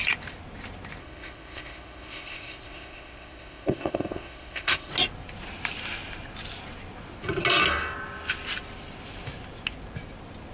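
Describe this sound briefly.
Sparse clicks, scrapes and rubbing from a small hand tool and fingers working on a guitar pedal's exposed circuit board and metal case.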